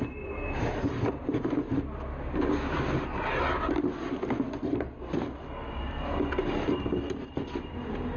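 Handling noise of sneakers being turned over and shifted against each other and a cardboard shoebox: irregular light knocks, rubs and rustles, over a low steady hum.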